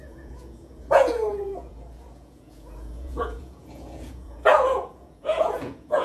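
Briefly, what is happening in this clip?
A dog barking.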